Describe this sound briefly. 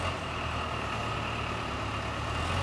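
A farm tractor's diesel engine working as it hauls a fishing boat up the beach, its low hum stepping up and down, over the wash of breaking surf.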